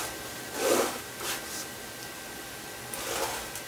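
Scoring stylus drawn through cardstock along the grooves of a Martha Stewart craft scoring board: a few short, faint scrapes, the clearest about a second in.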